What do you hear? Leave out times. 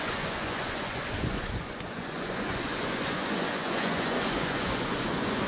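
Whitewater rapids rushing and splashing close around a kayak, heard from a camera on the boat.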